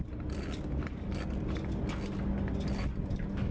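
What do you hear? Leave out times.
Socket ratchet clicking in short irregular runs as it turns the nut on a homemade bearing puller, pressing the old strut bearing out of a propeller-shaft strut. A steady low hum runs underneath.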